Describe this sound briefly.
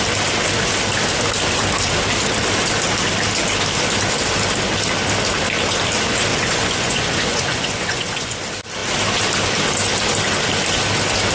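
Steady rain falling on leaves and wet stone steps, with many sharp individual drop hits.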